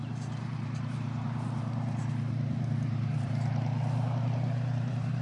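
Single-engine piston warbird's propeller engine running steadily at low power as it taxis, slowly growing louder as it comes closer.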